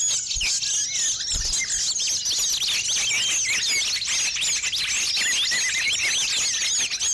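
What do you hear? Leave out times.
Dense, loud chorus of many small songbirds chirping and twittering at once, a mixed bird-lure recording.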